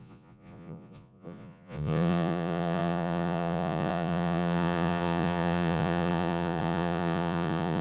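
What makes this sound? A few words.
pressure washer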